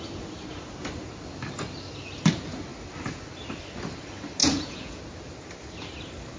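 Clunks and light rattles from a John Deere lawn tractor being pushed by hand with its engine off and hydrostatic drive disengaged, with two sharp knocks about two seconds apart and smaller clicks between.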